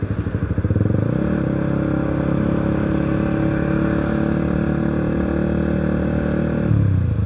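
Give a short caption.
Suzuki scooter engine running while riding.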